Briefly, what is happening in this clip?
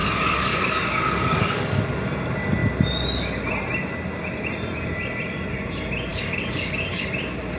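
Eastern gray squirrel scolding.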